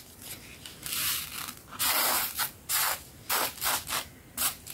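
Small round resin diamond-painting drills scattered onto a stretched canvas and spread about by hand: faint, with a longer rustle about two seconds in, then a run of short scratchy swishes, about three a second.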